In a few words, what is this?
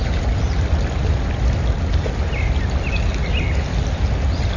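creek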